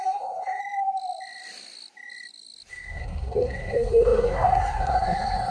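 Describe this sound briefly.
Night-time nature ambience.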